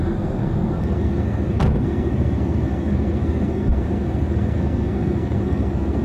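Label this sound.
tank cannon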